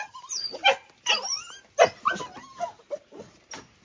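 Dogs whining and yipping in many short, high, sliding calls: the excited greeting of dogs meeting their owner again after days apart.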